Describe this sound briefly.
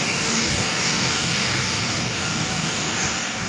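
Steady whooshing machinery noise from a powered-up CNC lathe with a Fanuc Series 0i-TD control.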